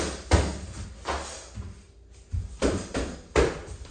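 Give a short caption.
Sparring strikes: boxing gloves and kicks smacking against gloves and shin guards, with feet thudding on a wooden floor. The hits come irregularly, about a dozen sharp smacks, some in quick pairs or short combinations.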